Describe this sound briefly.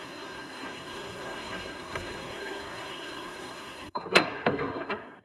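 Horizontal metal-cutting bandsaw running steadily as its blade cuts through a 1.5-inch metal bar.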